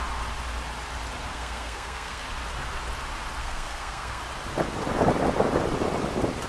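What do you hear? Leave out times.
A faint high insect trill.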